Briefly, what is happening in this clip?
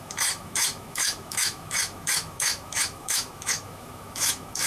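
Small metal file scraping a small metal part held in a vise.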